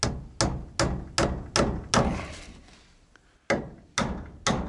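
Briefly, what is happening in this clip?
Steel hammer driving 120 mm nails into timber framing.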